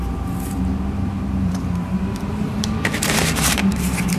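Packaging being handled by hand: a few light clicks, then a short rustle about three seconds in, as a boxed lip crayon is lifted from a box lined with tissue paper. A low, steady hum runs underneath.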